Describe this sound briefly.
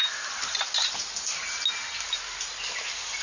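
Glass spice jars and their glass lids clinking and a spoon knocking as the jars are opened, handled and set down: a scatter of sharp, briefly ringing clinks.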